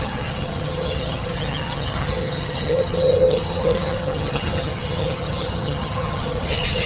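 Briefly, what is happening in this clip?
Outdoor birdsong ambience: several birds chirping and calling over a low, steady rumble that grows louder.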